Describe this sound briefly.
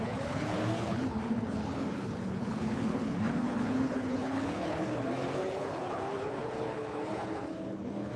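Several dirt-track race pickup trucks running hard around the oval, engines revving up and down as they pass and take the turns. Many engines overlap, their pitches rising and falling throughout.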